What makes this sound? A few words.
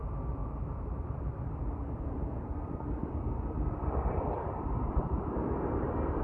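wind and traffic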